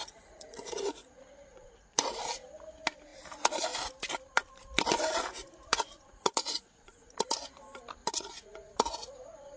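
Metal serving spoon scraping and clinking against a cooking pot as freshly cooked biryani is scooped out. It comes as an irregular series of short scrapes and sharp clicks.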